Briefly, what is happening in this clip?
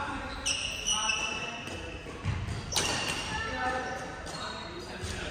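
Badminton rackets striking a shuttlecock over and over in rallies, with footsteps and shoes squeaking on the wooden gym floor, echoing in a large hall.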